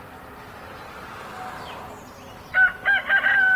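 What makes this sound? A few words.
rooster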